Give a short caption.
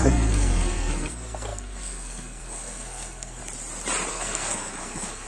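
Engine of an all-terrain vehicle on large low-pressure balloon tyres driving through a waterlogged bog track, with water and mud churning under the wheels.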